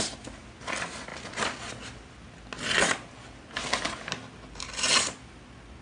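Blade of an Invictus Bold tanto knife slicing a sheet of paper in about half a dozen short rasping strokes, roughly one a second. It is a sharpness test: the edge is not very keen but does cut the paper.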